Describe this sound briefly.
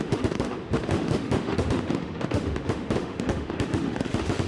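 Fireworks display: a dense, continuous barrage of aerial shell bursts and crackling pops, with stretches of hissing crackle that come and go.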